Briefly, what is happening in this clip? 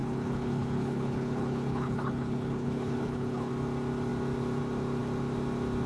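Motorboat engine running steadily at speed while towing a tube, a constant drone over the rush of the wake.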